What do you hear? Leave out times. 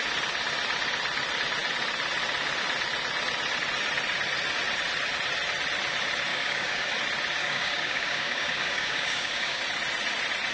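Band sawmill running steadily, its blade cutting lengthwise through an acacia wood beam.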